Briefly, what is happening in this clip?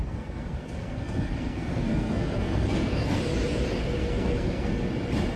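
Class 390 Pendolino electric train arriving and running along the platform: a steady low rumble with wheels clicking over rail joints, and a thin whine that comes and goes.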